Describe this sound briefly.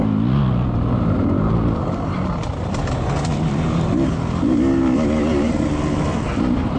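Off-road dirt bike engine being ridden hard.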